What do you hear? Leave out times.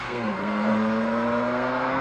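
A high-performance car accelerating hard through the gears, loud. The engine's pitch climbs steadily and drops sharply at each quick upshift.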